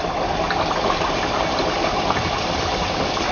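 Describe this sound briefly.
Hot oil bubbling and sizzling steadily around a strip of youtiao dough just dropped in to deep-fry, with faint fine crackles; the oil is at full frying heat.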